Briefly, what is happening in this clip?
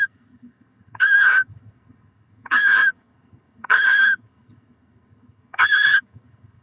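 Barn owls calling in the nest box.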